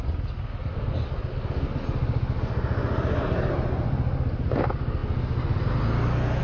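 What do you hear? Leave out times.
Wind noise and road rumble on the riding camera as the Honda ADV160 scooter slows and comes to a stop.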